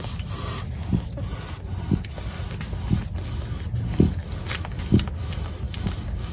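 Four-day-old Frenchton puppies nursing on their mother: faint suckling with brief squeaks and snuffles about once a second.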